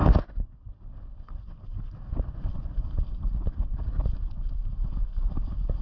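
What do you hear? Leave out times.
Bicycle tyres rolling over a leaf-covered gravel track, with constant crunching, rattling and clicks under a low rumble of wind and vibration on a handlebar-mounted microphone.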